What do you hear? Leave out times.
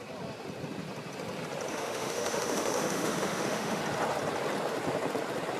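Gauge 1 model 4-4-0 locomotive and coach running past on the rails.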